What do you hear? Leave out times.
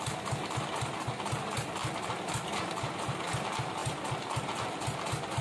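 The engine driving a band sawmill, running steadily without cutting.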